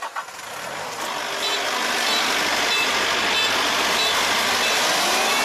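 Kubota four-row combine harvester running close by, its engine and machinery noise growing louder over the first two seconds as it draws alongside and then staying loud. A few light knocks come right at the start.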